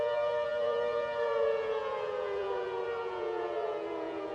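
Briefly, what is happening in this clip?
Civil defense siren sounding a steady tone.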